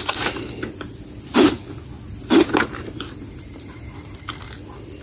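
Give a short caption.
Crinkling and rustling of a printed feed sack held over a field trap while the catch is worked into it, heard as a handful of separate sharp crunches with quiet gaps between.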